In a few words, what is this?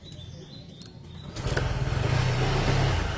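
motorcycle engine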